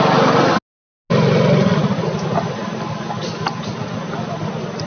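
Steady high drone of insects, with a low hum underneath that fades after about two seconds. The sound cuts out completely for half a second about a second in.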